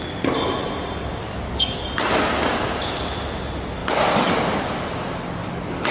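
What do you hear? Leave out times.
Badminton rackets hitting a shuttlecock in a rally, sharp hits that echo through a large hall.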